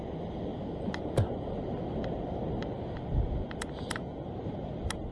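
Ocean surf breaking and washing over rock ledges, a steady rushing noise, with a few sharp clicks scattered through.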